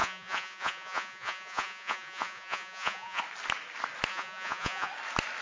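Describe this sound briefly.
Large audience applauding.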